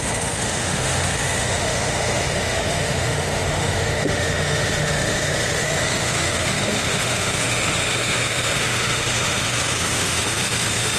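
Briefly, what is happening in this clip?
Farm tractor's diesel engine running steadily under load while its rear wheels dig into mud pulling a loaded trolley.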